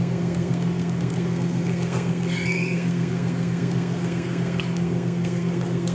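Steady low electric hum of a kitchen appliance motor, with a short rising squeak about two and a half seconds in.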